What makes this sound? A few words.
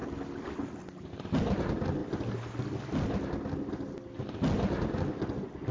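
thunderstorm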